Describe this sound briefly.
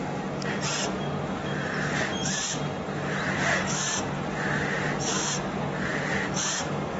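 Someone drawing on an e-cigarette and blowing out vapor.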